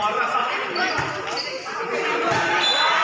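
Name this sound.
ball bounce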